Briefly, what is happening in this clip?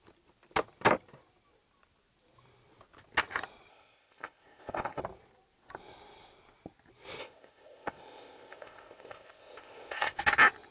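Hand work on a leather strap at a wooden workbench: a series of short scrapes and knocks from the leather and a small hand tool.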